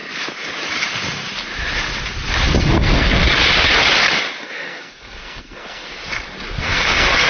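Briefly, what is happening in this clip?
Skis scraping and hissing over chopped-up snow, with wind rumbling on the microphone.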